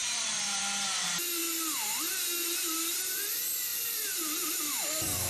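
Small angle grinder with a cutoff wheel cutting through the outer race of a cylindrical (flat) roller wheel bearing pressed on a Dana 44 rear axle shaft. The motor's pitch sags and recovers as the wheel bites under load, then settles to a steady pitch near the end.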